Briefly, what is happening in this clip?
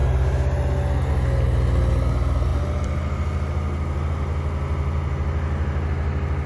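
Heavy diesel engine running steadily at idle.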